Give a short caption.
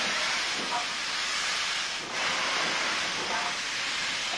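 Steam locomotive venting steam.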